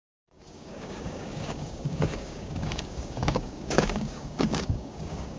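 Footsteps on a snow-covered wooden stairway: about six irregular steps, over a steady low rumble that starts under half a second in.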